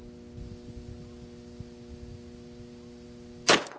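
A single .357 Magnum shot from an H&R single-shot break-action gun fitted with a .357 rifle barrel, one sharp report near the end. Before it there is a steady electrical hum, which stops right after the shot.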